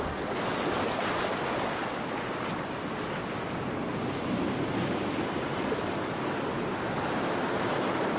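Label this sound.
ocean waves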